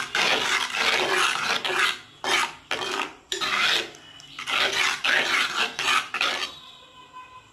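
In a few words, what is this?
spoon stirring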